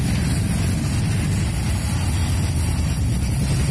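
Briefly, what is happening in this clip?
Gas welding torch flame burning against a steel bracket.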